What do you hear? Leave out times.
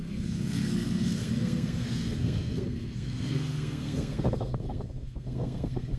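Fiat farm tractor's diesel engine running steadily as it works the field, a low drone that shifts slightly in pitch, under heavy wind noise rumbling on the microphone.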